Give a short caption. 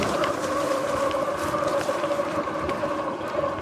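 Electric dirt bike's motor whining at a steady pitch while riding slowly through tall grass, with grass swishing and crackling against the bike and rider.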